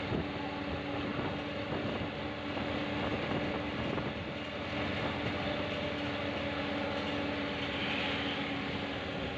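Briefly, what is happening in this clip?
Diesel engine of an intercity bus running just ahead.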